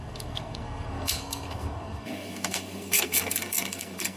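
Ratchet with a T30 Torx bit clicking as it turns out the Torx bolt that holds the radiator fan assembly: a few scattered clicks at first, then a quick run of clicks from about halfway through.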